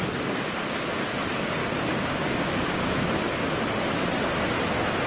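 Red, sediment-laden river water rushing over rock rapids, a steady even rush that swells slightly toward the end.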